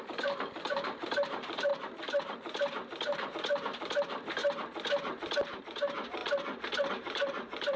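Old black desi diesel engine, a Ruston-type stationary engine, running while driving a flour chakki. It makes an even, rhythmic clatter of about two and a half knocks a second.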